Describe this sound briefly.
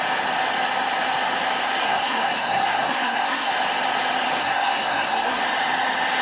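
Heat gun running steadily: a constant rush of blown air with the steady whine of its fan motor.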